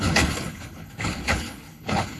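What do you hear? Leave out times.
Lowrider Cadillac hopping on its hydraulic suspension.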